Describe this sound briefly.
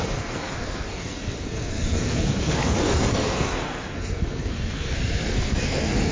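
Small Black Sea waves breaking and washing in at the shoreline.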